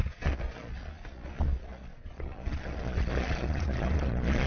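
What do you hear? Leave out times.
Whitewater of a waterfall plunge churning and rushing over a kayaker's helmet-mounted camera as it goes under, a dense surging wash with a heavy low rumble.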